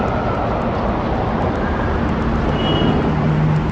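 Steady background noise of road traffic, with a faint brief tone about three seconds in.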